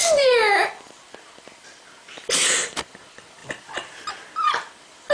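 Domestic cat trapped in a hoodie sleeve meowing: one long drawn-out meow whose pitch slides down at its end, followed about two seconds in by a short breathy noise and a few faint ticks.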